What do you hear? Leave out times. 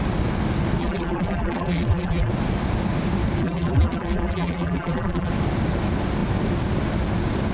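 Ram 1500 pickup's engine idling, heard up close in the engine bay: a steady, unchanging running noise with a low hum.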